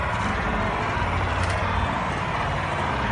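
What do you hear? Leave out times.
Steady traffic and vehicle-engine rumble, the low rumble swelling and fading a few times.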